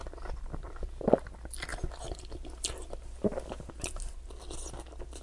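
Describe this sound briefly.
Close-miked eating of a big mouthful of spaghetti bolognese: wet chewing and slurping of the pasta strands, with many small, sharp mouth clicks and smacks.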